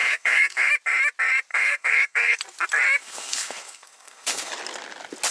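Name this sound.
goose call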